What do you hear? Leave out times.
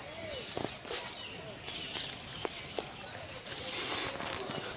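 Soft rustling and a few sharp clicks as sticks and weeds are handled on a mesh push net, over a steady high hiss.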